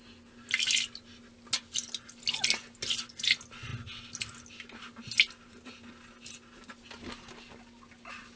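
Water splashing and dripping at a bathroom sink in a run of short, sharp splashes as a freshly shaved face is rinsed, the loudest splash about five and a half seconds in. Then a few softer rustles as it is patted dry.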